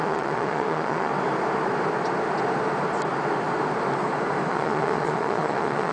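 Steady airliner cabin noise in flight: the even rush of the jet engines and the air streaming past the fuselage, heard from inside the cabin.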